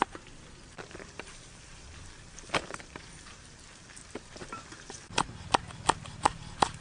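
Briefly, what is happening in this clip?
Large kitchen knife chopping on a round wooden chopping board.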